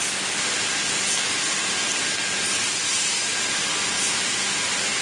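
Automatic three-head wood drilling machine running, its spindles drilling into a wooden chair part with a steady, even mechanical noise.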